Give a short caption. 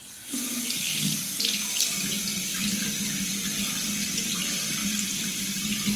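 Bathroom tap running into a sink, water splashing steadily in the basin.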